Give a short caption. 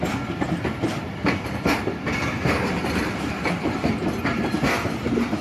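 Pakistan Railways passenger coaches rolling past close by as the train pulls out of the station, a steady rumble with wheels clacking over the rail joints.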